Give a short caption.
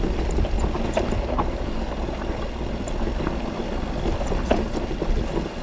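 Electric mountain bike riding over a rough track: tyres crunching and the bike rattling, with wind rumbling on the handlebar-mounted camera's microphone.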